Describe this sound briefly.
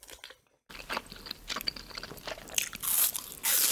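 Close-miked eating: wet chewing of roast chicken with scattered small clicks.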